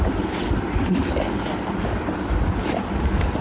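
Rumbling, rustling handling noise as the phone's microphone rubs against a dog's fur while the dog nuzzles in close against a man's chest and chin.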